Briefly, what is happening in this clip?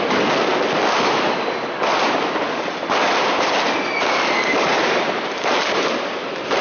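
Dense, nonstop crackling and banging of many fireworks and firecrackers going off at once, one bang running into the next.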